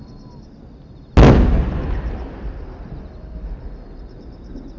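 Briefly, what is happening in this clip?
Aerial firework shells bursting.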